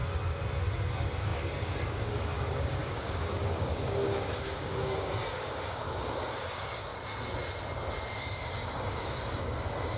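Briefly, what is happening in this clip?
Boeing C-17 Globemaster III's four Pratt & Whitney F117 turbofans at takeoff power through the takeoff roll and lift-off: a steady, heavy jet roar with a deep rumble.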